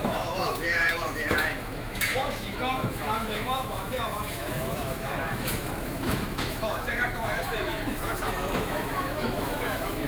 Zhongzheng Rd., Xizhi Dist. - Traditional markets
4 November, ~08:00